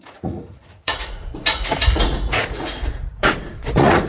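Heavy sawn timber beam being manhandled into place: repeated wooden knocks and scraping, with a few loud thuds near the end.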